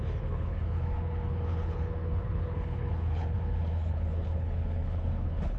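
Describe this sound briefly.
Bobcat S250 skid-steer loader's diesel engine running steadily under load while pushing snow, heard inside the cab as a loud low drone with a steady whine above it and a few brief clunks.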